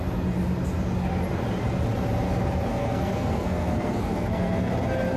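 Singapore MRT East West Line train running between stations, heard from inside the carriage: a steady low rumble of wheels and running gear. Faint motor whine tones come in a couple of seconds in and grow a little clearer near the end.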